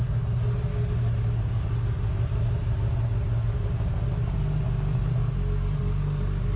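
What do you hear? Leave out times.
2016 Suzuki GSX-S1000's inline-four engine idling steadily.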